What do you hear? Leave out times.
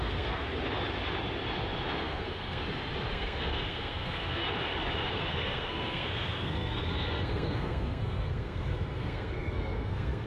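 The four turbofan engines of a USAF C-17 Globemaster III running in a low pass, a steady jet noise over a deep rumble.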